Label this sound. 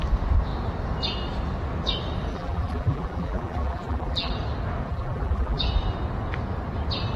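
cat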